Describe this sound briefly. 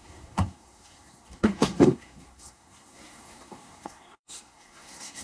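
Light knocks and a short clatter of a metal combination square and pencil being handled and set down on a wooden workbench and blank.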